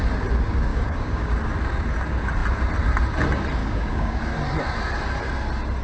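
Car cabin noise picked up by a dashcam while driving: a steady low engine and road rumble with tyre noise. Near the end it changes abruptly to a louder, deeper rumble.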